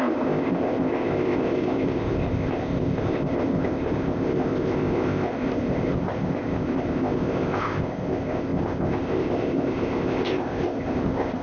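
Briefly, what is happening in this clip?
A KRL Commuter Line electric multiple unit (ex-JR 205 series) passes at close range, its wheels and traction motors rumbling and clattering over the track.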